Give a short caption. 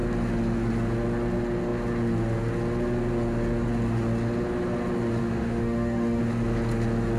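Loud, steady drone of a John Deere self-propelled forage harvester picking up and chopping a grass swath at close range, together with the engine of the tractor running beside it. The drone holds a constant hum with no change in speed.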